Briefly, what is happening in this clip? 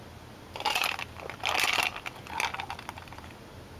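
Close-miked chewing and mouth sounds of someone eating bowtie pasta with Italian sausage: sparse, soft wet clicks.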